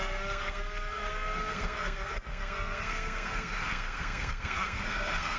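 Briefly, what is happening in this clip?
80cc two-stroke shifter kart engine heard onboard, revving up through the gears: the pitch climbs, drops at each quick upshift and climbs again, three runs over, with lower, uneven running between them as the throttle comes off.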